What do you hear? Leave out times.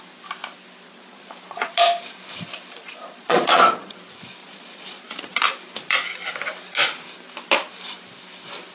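Cookware clatter: a frying pan and wooden spatula knocking and scraping, and dishes clinking on the table, as a series of separate knocks and clinks.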